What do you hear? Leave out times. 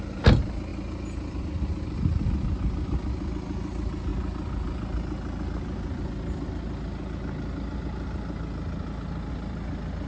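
BMW 520d's 2.0-litre four-cylinder diesel engine idling steadily.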